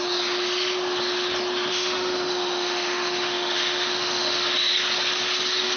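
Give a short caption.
Shop vacuum running steadily with a constant whine and rushing air, its hose nozzle sucking corroded, salt-crusted debris out from between the cells of a flood-damaged hybrid battery pack.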